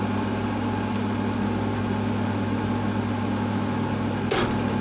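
Steady electric fan hum, with a short sharp knock about four and a half seconds in and a faint click near the end.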